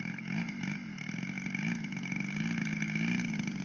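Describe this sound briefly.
Two-stroke gas engine of a large radio-controlled aerobatic plane running at low throttle while taxiing on the grass.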